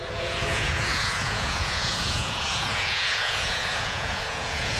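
The last moment of a multi-note steam locomotive whistle blast from narrow-gauge steam locomotive 488, cutting off just after the start and dying away over about a second. After it comes a steady rushing roar of the engine's steam and exhaust, with a gusty low rumble underneath.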